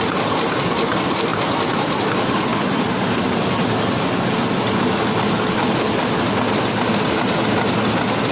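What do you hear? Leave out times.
Heidelberg SORMZ two-colour offset printing press running at production speed: a steady, even mechanical running noise from its rollers and sheet feed.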